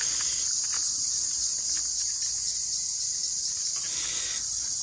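Insects chirring steadily in a continuous high-pitched drone, with faint rustling underneath.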